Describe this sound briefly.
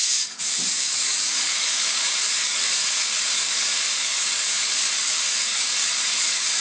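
CNC lathe turning a part under coolant spray: a steady, loud hiss.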